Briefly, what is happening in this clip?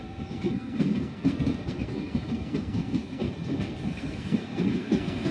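Eight-car V-set double-deck electric train pulling out along the platform, its wheels clicking steadily over the rails.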